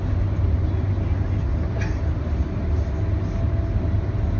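Passenger train running on the rails, heard from inside the carriage: a steady low rumble with a faint steady whine above it, cutting off suddenly near the end.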